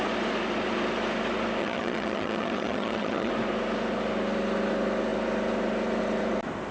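WestRail diesel locomotive engine running with a steady, even drone. It cuts off suddenly near the end.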